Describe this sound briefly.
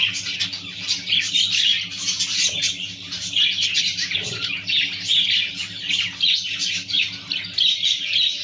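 Clearwing budgerigars chattering and chirping in a continuous, busy stream.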